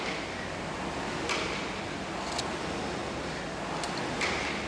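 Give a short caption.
Indoor rowing machine being rowed.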